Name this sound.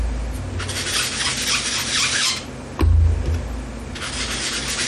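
sponge dauber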